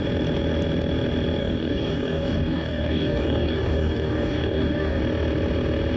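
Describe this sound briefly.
Yamaha SZ 150 motorcycle engine running steadily while riding, mixed with wind and road noise.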